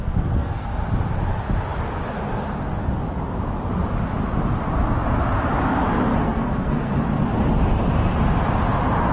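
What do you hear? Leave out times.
Street traffic: cars passing with tyre noise that swells and fades several times over a steady low rumble.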